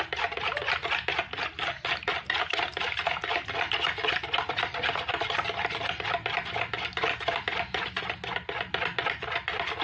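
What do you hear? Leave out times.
Metal spoon stirring quickly round a plastic mixing bowl, scraping and clicking on the bowl's sides and bottom as salt is dissolved in hot water.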